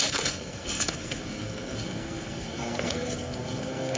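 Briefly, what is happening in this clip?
A small hardcover notebook being handled.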